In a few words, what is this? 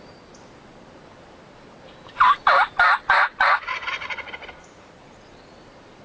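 wild turkey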